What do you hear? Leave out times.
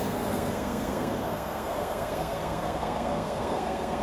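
Kawasaki C151 metro train running along the track, heard inside the passenger car: steady wheel-and-rail rumble with the hum of its permanent-magnet synchronous traction motors.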